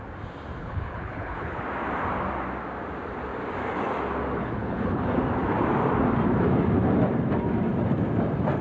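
A vintage tram approaches and passes close by, its wheels running on the rails with a rising rumble. It grows loudest as it goes past, with a few clacks over the track near the end.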